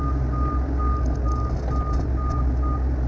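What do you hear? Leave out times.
Skid steer engine running as the machine backs off a trailer.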